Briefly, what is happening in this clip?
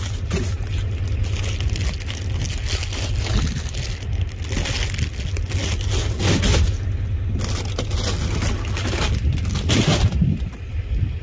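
Rubbish being rummaged through in a dumpster: plastic bags and cardboard boxes crinkling and rustling as they are shoved about, with irregular cracks and knocks. A steady low hum runs underneath.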